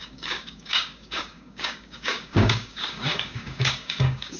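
Tall wooden pepper mill being twisted by hand, grinding peppercorns in a run of crisp crunching clicks, about two a second.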